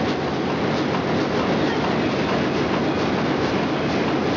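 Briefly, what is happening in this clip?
Ruston single-cylinder horizontal stationary diesel engine running, a loud, steady mechanical clatter of its crank and valve gear as the flywheel turns.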